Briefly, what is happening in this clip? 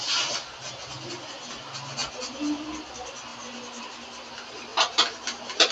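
Paintbrush rubbing faintly across a canvas in short strokes.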